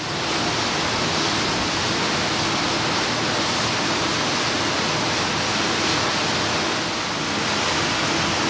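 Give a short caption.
Loud, steady rush of wind and churning wake from a passenger ferry running at speed, with a steady low hum underneath.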